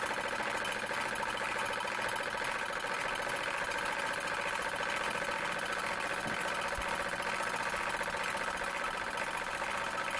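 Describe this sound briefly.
Bowman M101 model stationary steam engine running steadily under steam, a fast, even mechanical chatter of its cylinder and flywheel.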